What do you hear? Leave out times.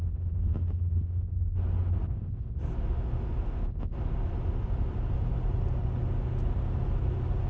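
An 8th-generation Honda Civic's 1.8-litre R18 four-cylinder engine, heard from inside the cabin, pulling up a hill in a lower gear after a downshift.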